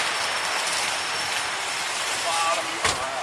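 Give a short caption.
Audio of a roadside police stop.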